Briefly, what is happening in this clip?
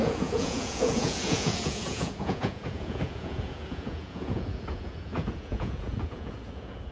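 Tokyu 6000 series electric train pulling out of the station.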